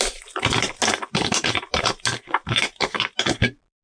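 A quick run of short plastic clicks and scrapes from hands working on GameCube controller parts, about three or four a second, stopping about three and a half seconds in.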